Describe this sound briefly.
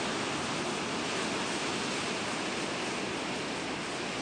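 Heavy surf breaking and foaming over black volcanic rocks at the foot of a cliff: a loud, steady rush of churning white water.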